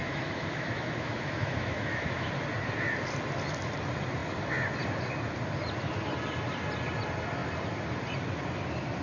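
Steady low outdoor rumble, with a few faint short bird calls.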